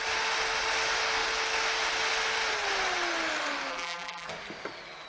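Handheld electric car polisher with a foam pad running at a steady speed with a motor whine, then switched off about two and a half seconds in, the whine falling and fading as it spins down. A few light clicks near the end.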